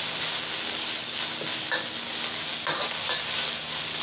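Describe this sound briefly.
Food sizzling in a wok over a high-heat propane burner, with a metal wok spatula scraping and clacking against the wok in irregular strokes as the food is stir-fried.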